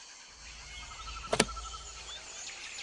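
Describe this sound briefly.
Meerkats' short chirping calls over outdoor background noise.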